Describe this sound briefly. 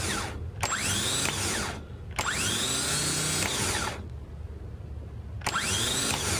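Rebuilt Mitsubishi gear-reduction starter motor bench-tested on jumper wires, spinning up in over a dozen short bursts, each a rising whine that stops when the jump is released. The starter runs freely, a sign that the rebuild with new brushes works.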